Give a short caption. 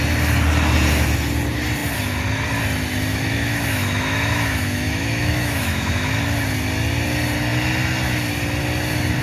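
Honda GX35 four-stroke brush cutter running hard while cutting roadside grass.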